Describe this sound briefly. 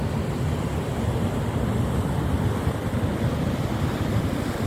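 Ocean surf breaking and washing up over rocks and sand.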